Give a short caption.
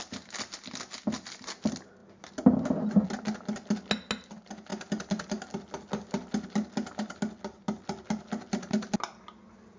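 Wire balloon whisk beating thick sour cream with powdered sugar in a glass bowl: fast, even strokes with the wires ticking against the glass.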